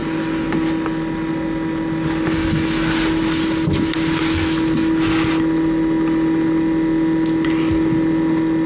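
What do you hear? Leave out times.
Steady electrical hum of an egg incubator.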